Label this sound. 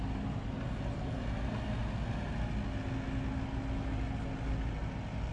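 diesel engine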